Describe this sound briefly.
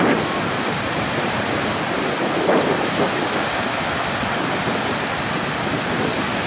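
Sea surf breaking and washing up a sandy beach: a steady rush of water that swells briefly a few times as waves come in, with wind buffeting the microphone.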